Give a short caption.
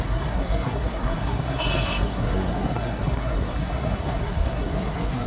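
Steady city street traffic rumble rising from below.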